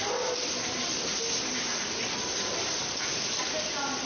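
Steady, even hiss of falling water, like rain or a running spray.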